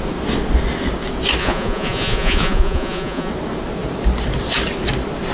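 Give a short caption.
Tarot cards being dealt one at a time onto a wooden table, about a dozen light snaps and taps at irregular intervals over a faint steady hum.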